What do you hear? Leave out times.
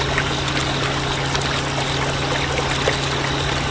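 Small motor-driven water pump running with a steady low hum while water pours and trickles from its outlet.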